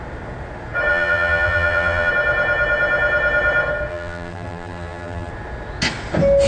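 Platform departure bell ringing steadily for about three seconds at a station, heard from inside a standing commuter train over its low background hum. Near the end comes a sharp knock, then a loud rushing noise with a steady tone.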